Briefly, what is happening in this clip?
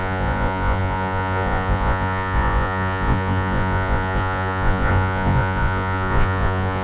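Steady, muffled underwater noise picked up by a camera in a waterproof housing, with a thin steady high tone and a few faint clicks.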